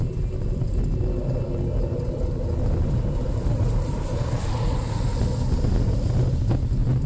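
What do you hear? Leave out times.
Steady low rumble of travel along a rain-soaked road.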